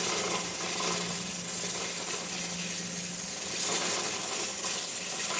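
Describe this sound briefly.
Pressure cooker on a lit gas burner: a steady hiss with a low hum underneath.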